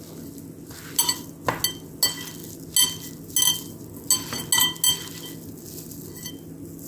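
Glass mixing bowl clinking in a quick, irregular run of about a dozen short knocks with a brief ring, as a hand works grated potato and gram flour against its sides. The knocks start about a second in and stop a little past halfway.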